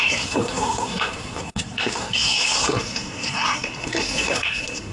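Spatula scraping and knocking against the aluminium pressure cooker as meat in a tomato and spice masala is stirred and fried, in scattered short scrapes and taps.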